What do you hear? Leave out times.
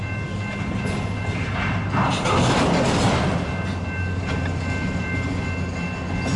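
Freight train's autorack cars rolling past close by.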